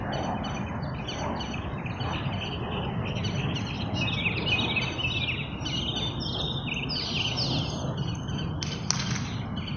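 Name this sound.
birds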